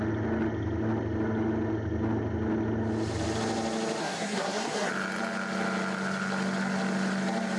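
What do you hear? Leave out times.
Drill press motor running with a steady hum, its bit boring into a meerkat figurine.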